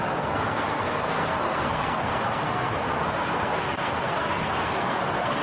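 Steady traffic noise: a continuous, even roar with no distinct events.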